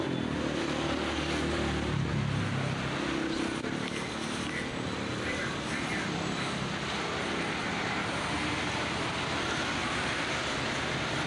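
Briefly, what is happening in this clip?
Road traffic.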